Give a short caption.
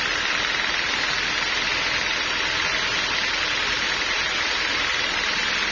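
Band sawmill running steadily while no cut is under way: an even, unchanging mechanical whir.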